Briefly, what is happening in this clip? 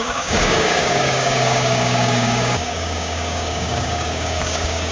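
Rolls-Royce engine idling steadily.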